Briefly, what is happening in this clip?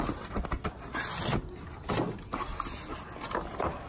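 Cardboard packaging of an ECU being handled: a printed sleeve slid off and the white inner box lifted and opened, with irregular rubbing, scraping and light knocks of card on a wooden table.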